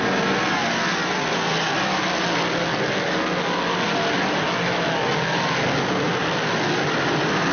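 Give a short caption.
Big-block modified dirt-track race cars running their large-displacement V8 engines at speed around the oval.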